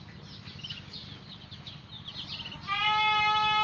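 A long animal call with a steady pitch, held for about a second, starts about three seconds in. Faint high chirping runs throughout.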